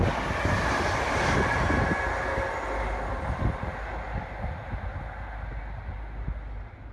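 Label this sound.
electric train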